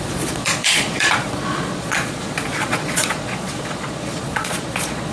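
Scattered light clicks and taps of a 360 action camera and the plastic screw mount of a selfie stick being handled, a few sharper ones in the first second and a half and fainter ticks later.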